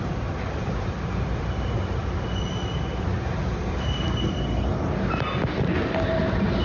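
PATH subway train in an underground station: a steady low rumble of the train, with a short high beep three times and a couple of sharp knocks about five and a half seconds in.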